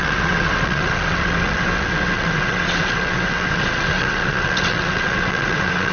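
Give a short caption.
Steady mechanical hum inside an Amtrak passenger car standing at a station, with a steady high whine over a low drone from the car's running equipment.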